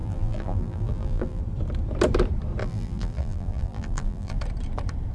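Scattered light clicks and ticks from a spinning rod and reel being worked by hand, with a louder short rustle about two seconds in, over a steady low rumble.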